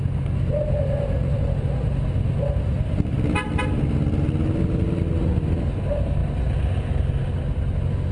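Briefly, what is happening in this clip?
Motorcycle engine running steadily at low speed in slow town traffic, heard from the bike's onboard camera.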